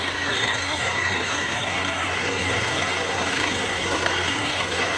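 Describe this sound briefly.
Compressor borewell drilling rig drilling: a loud, steady mix of engine hum and rapid, even hammering from the drill, with compressed air blasting rock dust out of the hole.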